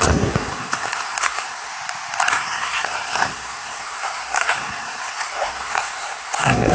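Steady rush of flowing river water, with scattered light knocks and clicks.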